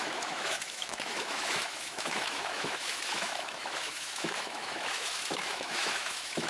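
Dragon boat paddles driving through the water in unison, each stroke a short splash about once a second, over a steady wash of sloshing water along the hull.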